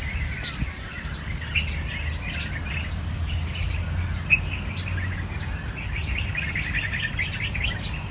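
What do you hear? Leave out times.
Small songbirds chirping: many short high chirps throughout.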